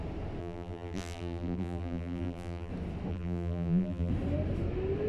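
Road vehicle heard from inside the cabin, its engine low and steady, then pulling away with an engine note that rises steadily through the second half. A short hiss sounds about a second in.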